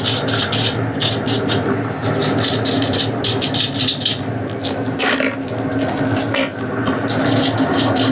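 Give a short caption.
Felt-tip brush marker scratching across paper in short, irregular strokes as letters are written by hand.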